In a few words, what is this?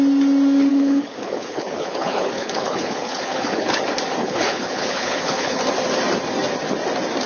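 boat at sea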